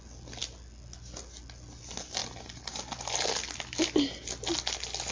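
Crinkling and tearing of a small toy's wrapper being pulled open by hand; the crackling grows busier about two seconds in.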